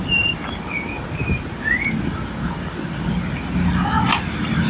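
A few faint, short bird chirps, one rising in pitch, over a steady low hum, with one sharp click about four seconds in.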